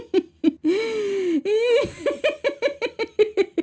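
A woman laughing in a high voice: a few short bursts, a drawn-out note about a second in, then a fast run of giggles.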